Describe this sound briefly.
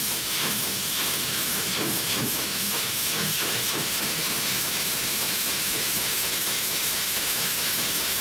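Small live-steam spinning 'UFO' model running under steam: a steady hiss with a fast pulsing that quickens and grows louder as the saucer rotor gathers speed.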